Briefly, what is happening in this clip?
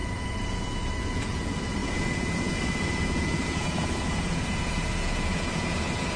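UH-60 Black Hawk helicopter running close up.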